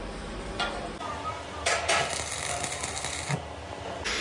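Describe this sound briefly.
Electric arc welding on a steel frame.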